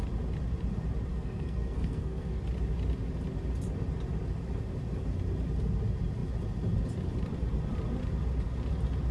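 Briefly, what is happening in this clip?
Peterbilt 389 semi truck's diesel engine running, a steady low rumble throughout with a few faint clicks.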